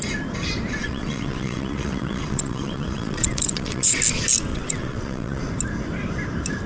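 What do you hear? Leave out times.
Outdoor riverside ambience.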